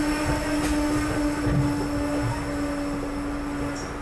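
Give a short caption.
Inside a SEPTA Regional Rail passenger car: the steady low rumble of the train running, with occasional knocks.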